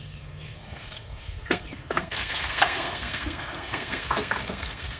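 Chopped food being handled and mixed in a steel bowl: a steady crisp rustle with light clicks, starting about two seconds in after a quieter stretch.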